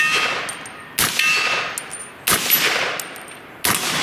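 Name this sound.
rifle gunshot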